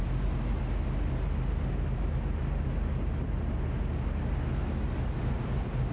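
Wind blowing on the microphone on the deck of a ferry under way: a loud, steady rushing, with a deep rumble underneath from the ship's engines and the sea along the hull.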